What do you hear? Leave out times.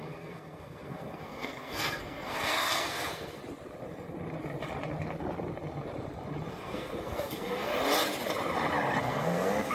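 BMW E46 rally car's engine racing hard, its pitch rising and falling over and over as the driver revs and shifts.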